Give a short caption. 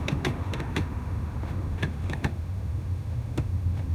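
A cat's claws scratching and tapping on a cardboard box in quick runs of small dry ticks.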